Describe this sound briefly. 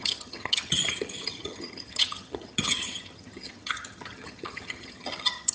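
Metal fork and knife clinking and scraping against a ceramic plate in irregular taps.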